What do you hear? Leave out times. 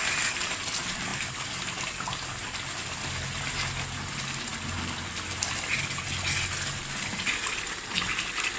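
Thick lamb and potato curry simmering in an open pot, bubbling and popping.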